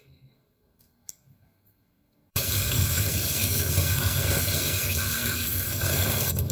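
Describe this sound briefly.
Chef's knife slicing an onion on a wooden cutting board.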